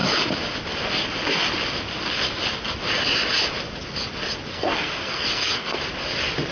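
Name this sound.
rustling leaves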